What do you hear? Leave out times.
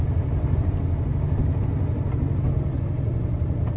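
Mack Granite truck's diesel engine running steadily, its speed dipping and picking up again a couple of times.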